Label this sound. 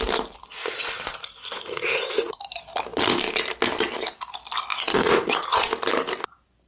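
grape chewing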